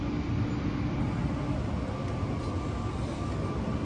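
Rubber-tyred PHX Sky Train people-mover car running along its elevated guideway, heard from inside the cabin as a steady rumble. A faint steady whine comes in about halfway through.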